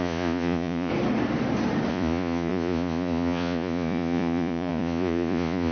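Steady low rumble of a railway station concourse, with a few faint footsteps on the tiled floor.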